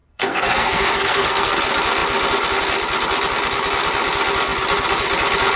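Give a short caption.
John Deere L120 lawn tractor engine running steadily at a loud, even level.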